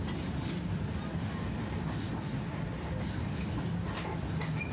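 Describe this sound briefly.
A Belkommunmash BKM-60102 tram running along its track, heard from inside the car: a steady rumble of the wheels on the rails.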